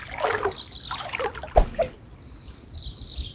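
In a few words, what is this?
water splashing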